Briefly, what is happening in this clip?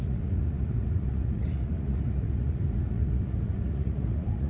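Steady low rumble inside the cabin of a Boeing 787-9 descending to land.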